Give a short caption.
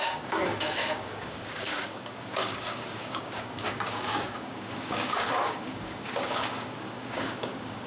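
Hand plastering: a steel trowel scraping lime-and-moulding-plaster mix off a board and working it onto the wall, in irregular scrapes and clacks. A steady low hum runs underneath.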